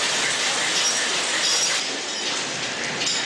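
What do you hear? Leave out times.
Woollen mill machinery running: a loud, steady, dense clatter of yarn spinning and winding frames, with a light regular ticking in it.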